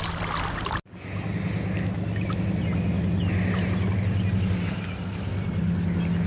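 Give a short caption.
Creek water sloshing and splashing close to the microphone as a brown trout is brought to the net.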